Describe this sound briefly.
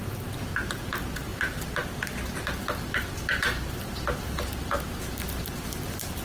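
Budgerigar pecking and husking seeds in its feeding dish: irregular sharp ticks and taps, sometimes in quick runs.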